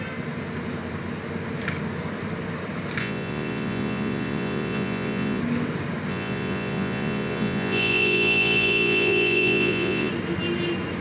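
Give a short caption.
Steady engine and road noise of slow, congested city traffic, with a few sharp clicks and rattles.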